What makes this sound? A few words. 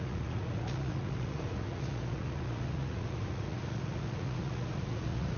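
wind noise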